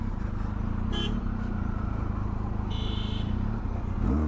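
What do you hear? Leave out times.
Motorcycle engine under way, its pitch rising and falling as it accelerates and shifts through the gears, with a steady rush of road and wind noise.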